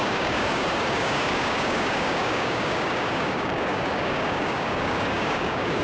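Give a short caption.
Loud, steady rush of wind over the microphone of a small camera riding on a radio-controlled glider in flight.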